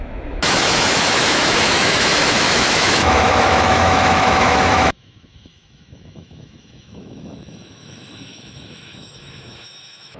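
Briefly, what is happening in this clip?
Military jet aircraft taking off, heard as a dense jet-engine rush across several spliced clips that change abruptly.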